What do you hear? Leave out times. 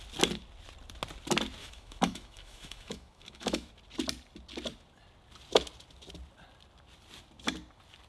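TOPS CUMA Kage short sword, a 1095 carbon-steel blade, chopping the side limbs off a fallen log.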